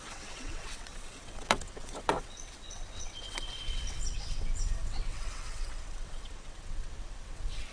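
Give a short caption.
Wind rumbling on the microphone, strongest early on, with scattered short splashes and bumps as a hooked fish is played at the boat's side and brought to the landing net.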